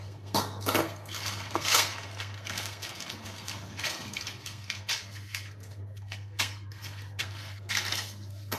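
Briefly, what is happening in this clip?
Sheets of baking paper being handled, lifted and smoothed flat on a wooden board: a run of crisp crinkles and rustles.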